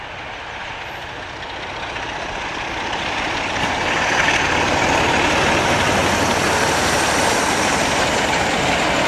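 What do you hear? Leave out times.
A diesel locomotive hauling a passenger train past, its engine working and the coaches' wheels clattering over the rail joints.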